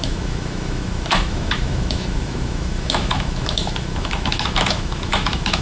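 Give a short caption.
Computer keyboard keys and mouse buttons clicking in short, irregular taps, shortcut presses while moving and snapping mesh pieces in 3D modelling software.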